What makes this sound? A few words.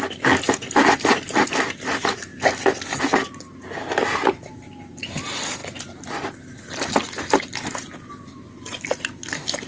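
dog eating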